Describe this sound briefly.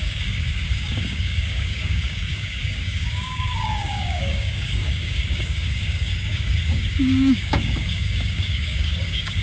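Night insects chirring in a steady high, finely pulsing drone, with a few light clicks and taps from utensils on a plate.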